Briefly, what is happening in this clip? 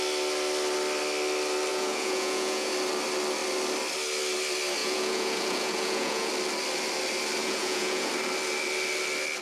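DeWalt XR cordless jigsaw running steadily as its blade cuts a curve through a 2x6 board.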